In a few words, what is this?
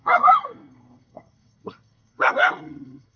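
dog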